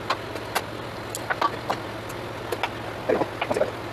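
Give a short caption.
Irregular sharp clicks and taps of a knife against a plastic cutting board and steel counter as a raw whole chicken is cut and handled for deboning.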